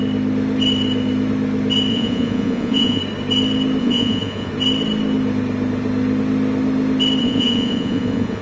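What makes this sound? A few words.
car engine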